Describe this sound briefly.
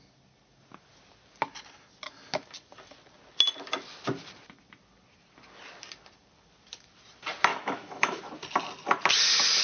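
Short, loud bursts of gas hissing from a nozzle, several with a faint high whistle.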